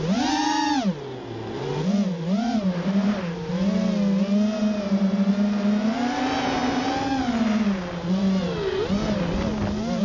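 Brushless motors of a 210-size FPV racing quadcopter (Hobbywing X-Rotor 2204 2300kv motors with 5-inch props) whining, heard from the onboard camera, their pitch rising and falling quickly with the throttle as the quad banks and climbs.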